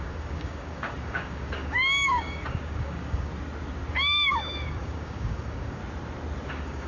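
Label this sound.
owl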